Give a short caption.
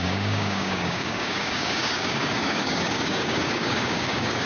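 Rushing floodwater and rain, a steady noisy wash.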